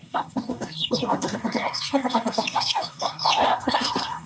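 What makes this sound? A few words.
rooster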